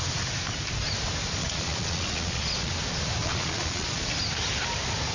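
Outdoor rural ambience: a steady hiss with a few faint, short bird chirps and one sharp click about one and a half seconds in.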